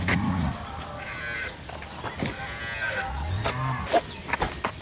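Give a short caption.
Cattle mooing several times.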